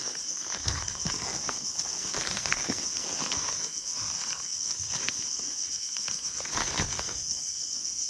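Steady high-pitched drone of insects, with plastic sack rustling and short knocks of handling gear in an inflatable boat.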